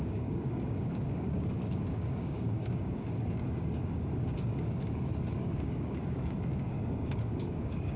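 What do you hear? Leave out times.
Steady cabin roar of an Airbus A340-300 on final approach with its flaps extended, heard from a window seat over the wing: engine and airflow noise, mostly low and even.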